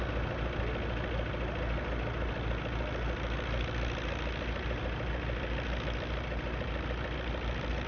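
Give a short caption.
Fiat 615 DT tractor's diesel engine running steadily under load while pulling a three-furrow plough.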